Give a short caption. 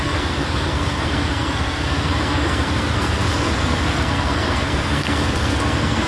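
Diesel railcar engine idling steadily.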